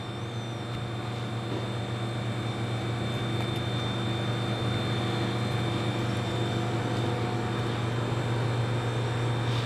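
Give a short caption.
Steady low mechanical hum of kitchen ventilation running, slowly getting louder.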